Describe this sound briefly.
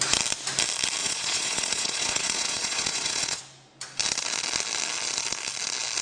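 Lincoln MIG welder's arc crackling as a weld bead is laid on steel.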